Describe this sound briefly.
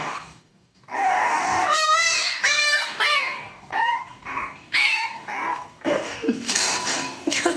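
Puppy whining and yelping: a long series of high-pitched cries that rise and fall in pitch.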